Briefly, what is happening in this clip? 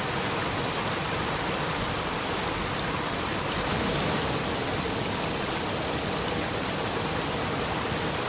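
Small waterfall cascading over rocks into a river: steady rushing, splashing water.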